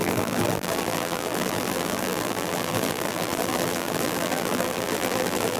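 Heavy rain falling on a tent roof and pouring off its edge: a loud, steady hiss that starts abruptly about a second in.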